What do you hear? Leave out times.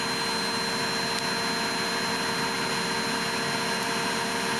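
Miele W 720 front-loading washing machine spinning its drum at a steady high speed: a constant motor whine with a rush of air and water.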